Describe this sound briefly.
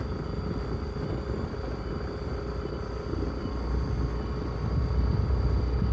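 Motorbike engine running steadily while riding.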